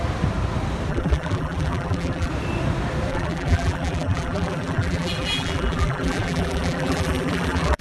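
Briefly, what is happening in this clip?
Steady road-traffic noise mixed with wind buffeting the microphone.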